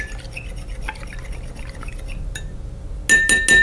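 A metal teaspoon stirring hot coffee in a glass to dissolve the sugar, with faint soft clinks, then about four quick, sharp taps of the spoon against the glass near the end, each with a brief ring.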